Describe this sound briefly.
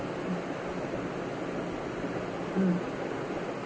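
Steady background hiss.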